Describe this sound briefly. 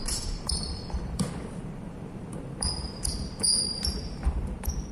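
Footsteps and short sneaker squeaks on a sports hall floor, a dozen or so, as a player moves across the court.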